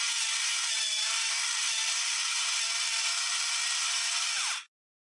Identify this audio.
Sound effects > Objects / House appliances
electric-pepper-mill
An electric grinder buzzing as it crushes pepper. Recorded with Zoom H6 and SGH-6 Shotgun mic capsule.